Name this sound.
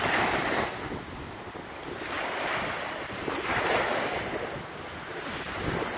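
waves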